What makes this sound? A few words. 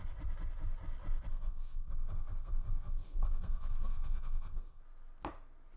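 crayon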